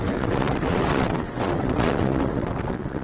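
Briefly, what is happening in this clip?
Wind buffeting the microphone of a moving moped.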